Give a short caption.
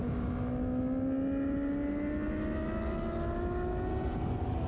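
Aprilia Tuono V4 Factory's 1077 cc V4 engine at full track pace, heard onboard. Its pitch climbs hard under acceleration and drops away on the brakes several times.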